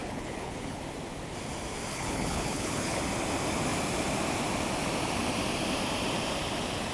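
Ocean surf: breaking waves and white water washing in, a steady rush that grows louder about two seconds in as a wave breaks.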